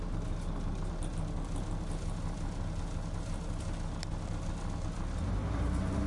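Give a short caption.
Interior of an Ikarus-bodied DAF single-deck bus on the move: the diesel engine runs loudly under road noise.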